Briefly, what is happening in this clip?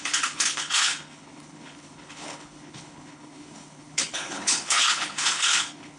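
A 2x2 Rubik's cube being turned fast in the hands: rapid plastic clicking and clacking of the layers.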